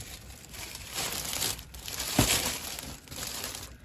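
Clear plastic packaging crinkling and rustling in irregular bursts as it is handled, with a tote bag sealed inside.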